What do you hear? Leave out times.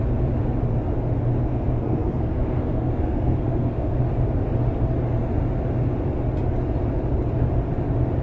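Steady cabin noise of a car driving along a highway: engine and road noise blended into an even low drone.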